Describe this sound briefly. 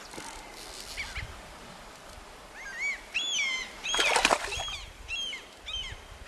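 Birds calling.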